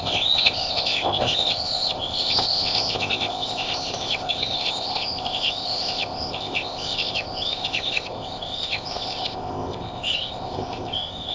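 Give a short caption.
Dense, continuous high-pitched bird chirping, with many short calls overlapping one another, over a steady faint hum.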